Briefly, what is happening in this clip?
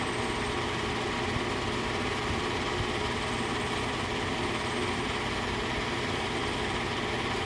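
Steady whirring hum of a running film projector's motor and fan.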